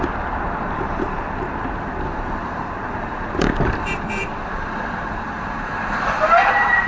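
Road and engine noise inside a braking car's cabin, with a knock about three and a half seconds in. Near the end a horn sounds briefly, then a loud crash as a white cab-over truck strikes the car.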